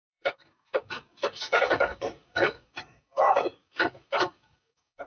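Steel spatula stirring and scraping crumbled soya keema with peas around a kadai: a dozen or so short, irregular scrapes, the loudest about three seconds in.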